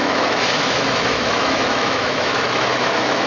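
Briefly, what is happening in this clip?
Plasser & Theurer 08-32 Unimat 4S track tamping machine running steadily as it tamps a railway switch: diesel engine and hydraulics with the tamping units working the ballast, a dense, unbroken mechanical din with a few faint knocks.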